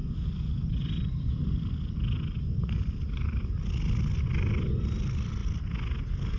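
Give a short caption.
A tabby cat purring steadily while being stroked.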